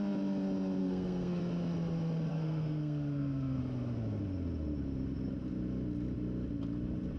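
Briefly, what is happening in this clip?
Sport motorcycle's engine from the rider's seat, pulling at steady mid revs with small rises and falls.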